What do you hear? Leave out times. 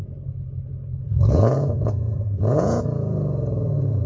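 2002 BMW 540i Touring's 4.4-litre V8.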